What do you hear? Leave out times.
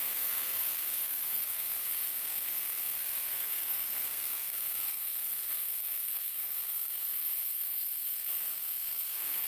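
Plasma cutting torch on a profile cutting machine, its arc cutting through steel plate with a steady loud hiss.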